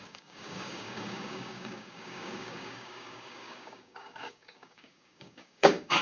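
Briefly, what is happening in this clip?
A heavy rough-sawn wooden plank being slid along saw tables.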